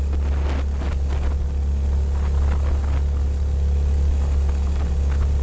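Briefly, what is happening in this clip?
Mokai jet-drive motorized kayak's engine running steadily at cruising speed, a constant low hum, over the rush of water and wind noise on the microphone.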